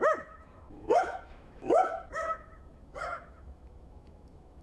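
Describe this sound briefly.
A dog barking.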